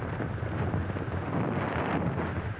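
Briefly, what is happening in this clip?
Steady wind rushing over the microphone of a moving motorcycle, with the bike's running and road noise underneath.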